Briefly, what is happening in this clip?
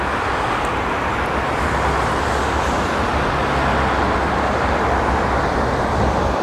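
Distant jet engine noise of an Airbus A380 on approach, a steady rushing roar growing slowly louder.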